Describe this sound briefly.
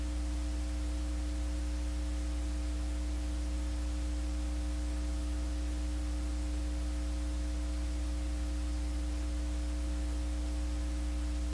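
Steady low electrical hum, with a few fainter steady tones above it over a faint hiss, unchanging throughout.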